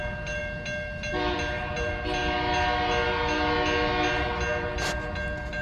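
Diesel locomotive horn sounding a held chord, with a grade-crossing bell ringing rapidly and evenly (about four strikes a second) and a low engine rumble underneath.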